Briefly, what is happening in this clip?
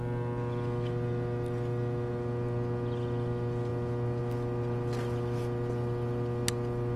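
Electric guitar amplifier and its huge loudspeaker humming with mains hum, a steady buzz made of several held tones, as the powered-up rig waits for the first chord.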